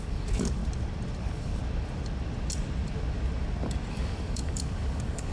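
Light clicks and taps from hands handling a small carbon-fibre drone frame and a hex driver on a work mat, the sharpest tap just under half a second in and a few small ticks later. A steady low rumble runs underneath.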